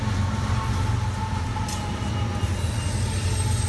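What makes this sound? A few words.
freight train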